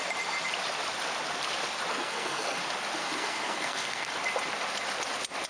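Shallow mountain creek running over rocks: a steady rushing of water.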